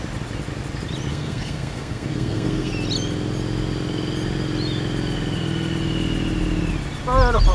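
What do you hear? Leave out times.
Motorcycle engine running as the bike rides around.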